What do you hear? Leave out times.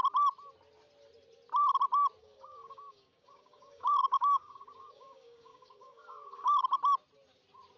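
Local perkutut (zebra dove) singing.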